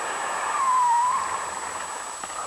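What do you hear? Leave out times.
Wind rushing over the camera's microphone in paraglider flight, a steady rush of air.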